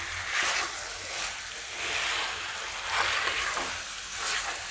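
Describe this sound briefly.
Boiled potato pieces and spice paste being stirred and turned in a non-stick kadai with a silicone spatula.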